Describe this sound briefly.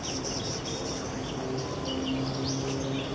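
Songbird singing in woodland.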